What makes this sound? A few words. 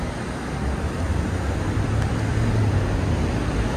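road traffic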